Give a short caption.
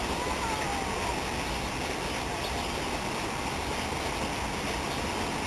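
Water from a tall fountain jet falling back into a lake: a steady rushing splash.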